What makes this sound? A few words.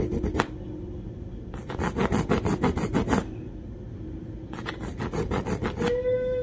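pencil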